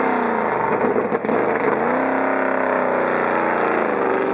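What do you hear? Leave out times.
Ford roadster's stroked and bored, fuel-injected flathead engine running steadily.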